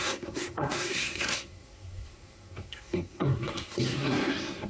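Kamishibai picture cards sliding against the wooden theatre frame as one card is drawn out to show the next. The sound comes in two faint spells of card rubbing on wood, each with a light knock.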